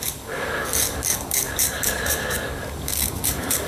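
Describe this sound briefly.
Merkur Futur double-edge safety razor with a new Lord Platinum blade scraping through lathered stubble under the nose. It makes runs of short, quick, crisp rasping strokes with brief pauses between them.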